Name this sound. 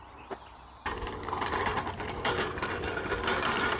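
hand truck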